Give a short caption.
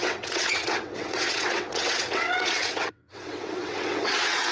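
Hands stretching and folding slime, giving a dense run of wet crackles and pops.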